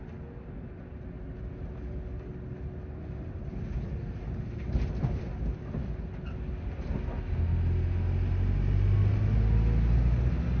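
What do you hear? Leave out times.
Inside a Volvo hybrid bus on the move: a steady hum over the rumble and rattle of the running bus.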